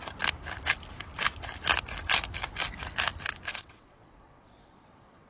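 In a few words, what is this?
knocking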